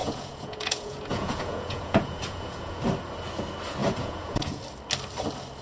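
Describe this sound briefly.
Hands squashing and rubbing fruit pulp through a perforated metal colander: soft squishes with irregular light taps and clicks against the metal bowl.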